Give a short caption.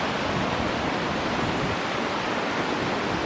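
Small waterfall and stream rushing and splashing down over layered rock slabs: a steady, loud rushing noise of running water.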